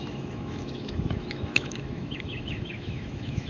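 Small birds chirping in many short, falling notes over a low rumble, with one sharp click about one and a half seconds in.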